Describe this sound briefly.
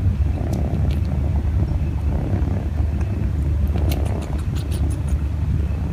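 Mother cat purring steadily while her kittens nurse.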